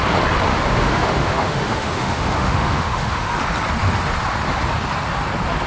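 Strong sea wind buffeting the microphone in an uneven low rumble, over the steady wash of small waves breaking on shoreline rocks.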